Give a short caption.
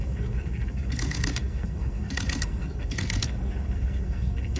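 Great blue herons at the nest clicking as the chicks are fed.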